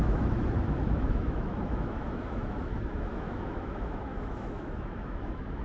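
Road traffic on a city street: a vehicle's rumbling noise, loudest at the start, fading steadily as it draws away.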